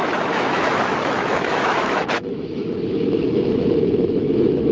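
Wind buffeting the microphone and water rushing past a moving boat: a loud, steady roar. A little over two seconds in, it turns abruptly muffled, leaving only a low rumble.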